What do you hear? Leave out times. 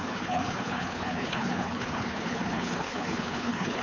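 Diesel-electric locomotive engine running at low throttle while moving slowly during switching, a steady distant drone.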